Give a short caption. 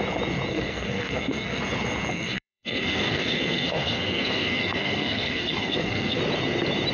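Night chorus of frogs and crickets calling steadily in a field, with light rustles and clicks of footsteps through grass.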